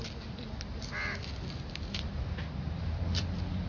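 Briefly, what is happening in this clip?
Green banana peel being pulled off by hand, with a few sharp snaps as the skin splits. A bird calls three short times in the background, over a steady low rumble.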